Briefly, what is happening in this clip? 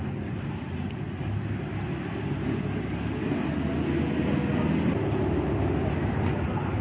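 Steady low mechanical rumble with some engine-like low hum.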